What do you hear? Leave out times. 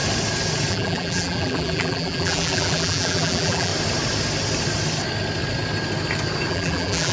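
Steady mechanical drone with an airy hiss, from paint spraying with a compressed-air spray gun onto steel oil filter canisters while a motor runs.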